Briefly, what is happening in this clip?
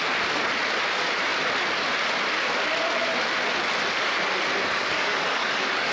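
Large concert-hall audience applauding steadily, a dense, unbroken clapping that holds the same level throughout.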